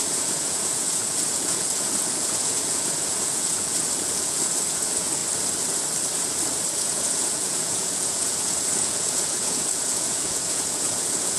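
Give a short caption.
Water rushing steadily through a wooden weir and fish ladder and spilling down a small stream cascade.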